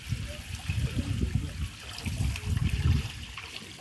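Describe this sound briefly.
Water poured in a steady stream into a large metal cooking pan, splashing and gurgling as the pool in the pan grows.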